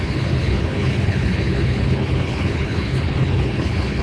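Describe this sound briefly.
A string of rail tank cars rolling past, a steady rumble of steel wheels on the rails, with faint high ringing tones coming and going.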